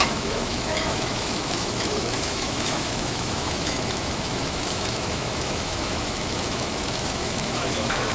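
Food sizzling steadily on a hot teppanyaki griddle, with one sharp click about a quarter of half a second in.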